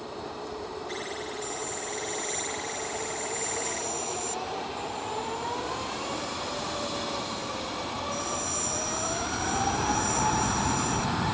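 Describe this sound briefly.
Boeing 787-8 jet engines running as the airliner taxis.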